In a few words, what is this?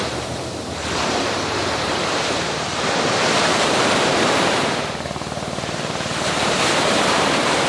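sea waves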